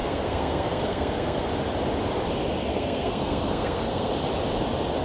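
Water pouring over a low dam spillway, a loud, steady rushing, with a small splash about three and a half seconds in as a small fish drops back into the river.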